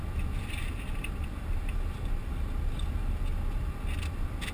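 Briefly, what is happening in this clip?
Steady low rumble of a car's engine and tyres heard from inside the cabin while driving slowly, with a few faint ticks and rustles.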